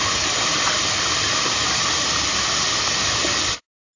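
Steady hiss of cold milk being poured into a pot of hot flour-and-oil roux, the milk running over a wooden spoon. It cuts off abruptly to silence a little under four seconds in.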